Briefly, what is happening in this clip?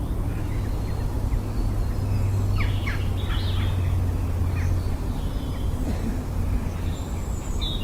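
Wild birds calling and chirping, many short scattered calls, over a steady low rumble.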